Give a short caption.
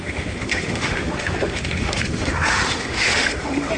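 Steady wind and water noise aboard a small boat at sea, with wind buffeting the microphone.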